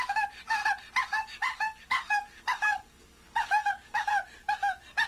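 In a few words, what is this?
voice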